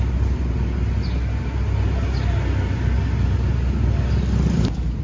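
Gas wok burner running with a steady low rumble under the hiss of food sizzling in the wok, with a few light metallic clicks; the sizzle thins out about five seconds in.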